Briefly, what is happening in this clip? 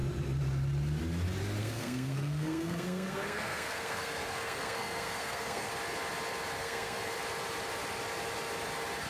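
MV Agusta Brutale 1090RR's inline four-cylinder engine with its exhaust dB killer fitted, run on a chassis dyno.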